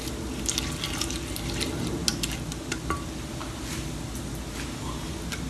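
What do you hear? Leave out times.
Silicone spatula stirring a thick yogurt-and-spice marinade in a glass baking dish: faint wet squishing with scattered small clicks.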